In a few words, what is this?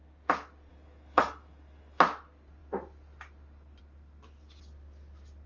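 knife chopping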